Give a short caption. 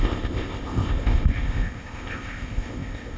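Snowboard sliding and scraping over snow, with wind buffeting the microphone.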